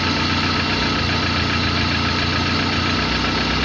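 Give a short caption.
Car engine idling unevenly with an annoying noise.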